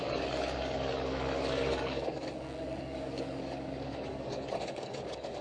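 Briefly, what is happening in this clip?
Armored military patrol vehicle's engine running steadily as it drives.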